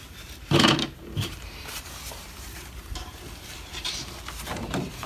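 Paper and a painting board being shifted on a tabletop: a knock with rustling about half a second in, then lighter rustles and small taps.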